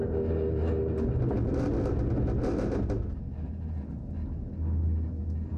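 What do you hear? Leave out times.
Gondola lift cabin riding on the rope, heard from inside the cabin: a steady low rumble.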